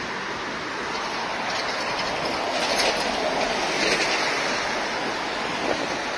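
City street traffic: a steady rush of tyres and engines from cars driving past on the road, swelling as vehicles go by between about two and a half and three and a half seconds in.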